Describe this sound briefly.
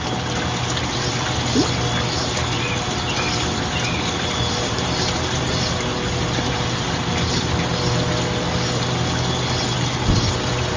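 Water trickling steadily into a garden pond, with a few small splashes from ducks feeding in the water.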